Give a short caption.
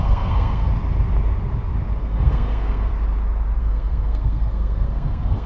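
Outdoor road-traffic noise.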